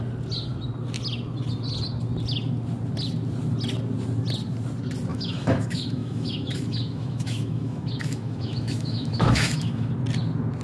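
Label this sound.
footsteps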